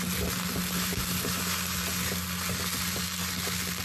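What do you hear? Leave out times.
Rehydrated seaweed hitting hot sesame oil in a pot and sizzling steadily as it is stir-fried, with occasional light taps of the stirring utensil.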